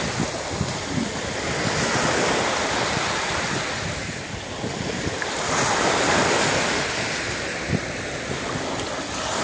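Small sea waves breaking and washing up on a sandy beach, the surf rising and falling as each wave comes in.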